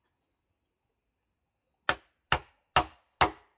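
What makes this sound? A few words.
knife chopping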